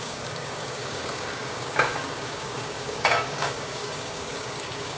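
Fish-steaming soy sauce seasoning heating in a wok, a steady hiss. A metal ladle knocks against the wok about two seconds in, and twice more a little over a second later.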